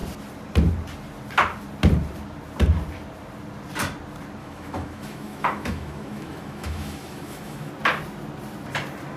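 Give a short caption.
Irregular thuds and slaps of large lumps of bread dough being cut, shaped into balls and set down on a floured work table, a few sharp knocks louder than the rest, over a low steady hum.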